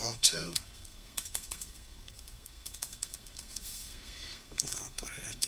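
Computer keyboard typing: scattered, quiet key clicks as a line of code is edited, with a few muttered words near the start and end.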